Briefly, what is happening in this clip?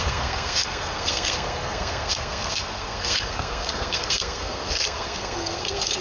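Knife slicing through a scallion stalk held in the hand, a crisp snip with each cut, about a dozen irregularly spaced cuts.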